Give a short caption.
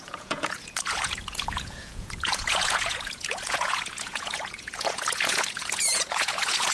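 Shallow field water sloshing and splashing in irregular bursts as it is stirred by hand, with a few sharp slaps in between.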